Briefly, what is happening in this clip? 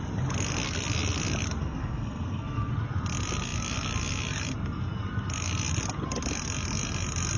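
Fishing reel being cranked under the load of a large amberjack.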